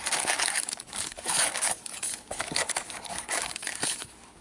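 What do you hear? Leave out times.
Cardboard trading-card hobby box and its card packs handled.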